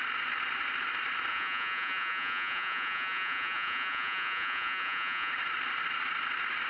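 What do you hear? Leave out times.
Light aircraft in cruise flight: engine and airflow heard together as one steady, even noise with no change in pitch or level.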